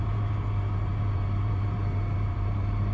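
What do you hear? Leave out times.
DynAero MCR01 ultralight's engine and propeller running at taxi power, heard from inside the cockpit.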